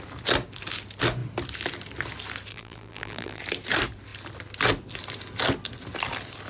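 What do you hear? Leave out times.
Thick slime packed with white chunks being pressed and pulled apart by hand in a plastic tray, giving a run of irregular crackling, sticky pops and clicks, over a low steady hum.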